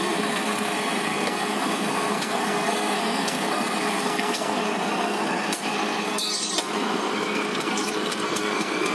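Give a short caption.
A small engine running steadily.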